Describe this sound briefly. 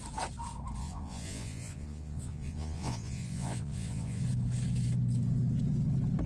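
A car going by on the road.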